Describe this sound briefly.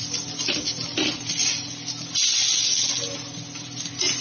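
Steel perforated spatula tapping and scraping on an iron tawa as a paratha is pressed and turned while it fries in a little oil, with scattered sharp knocks.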